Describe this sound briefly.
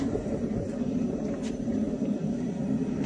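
Two-burner propane forge running with a steady low roar, a few light clicks and taps over it.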